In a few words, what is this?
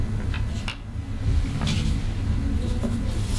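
paper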